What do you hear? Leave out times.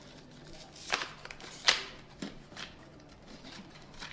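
Plastic packaging of LED bulbs being handled and opened: irregular clicks, taps and crinkles.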